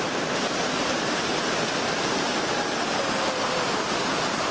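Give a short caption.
Steady rush of river water pouring over rocks through a small cascade, a constant loud noise with no let-up.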